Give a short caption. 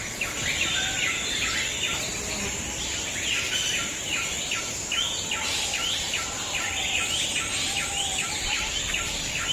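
Outdoor ambience of insects and birds.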